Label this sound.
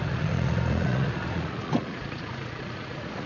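engine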